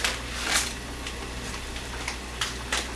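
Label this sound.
food packaging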